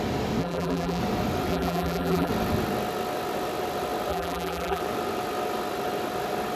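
Elevator air conditioner's compressor and fans running steadily: a hum with a steady whining tone on top. The deeper rumble eases about three seconds in.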